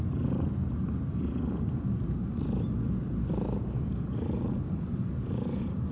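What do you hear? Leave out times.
Orange tabby cat purring steadily as it is stroked, a close, continuous low rumble that swells softly with each breath.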